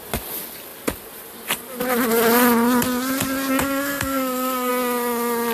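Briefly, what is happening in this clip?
Honeybees buzzing steadily around an open hive, with a few sharp knocks and clicks.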